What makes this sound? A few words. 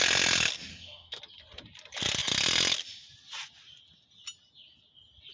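ratchet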